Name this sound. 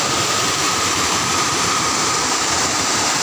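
dam spillway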